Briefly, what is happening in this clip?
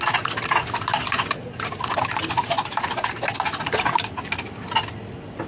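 Wire whisk beating eggs in a glass bowl.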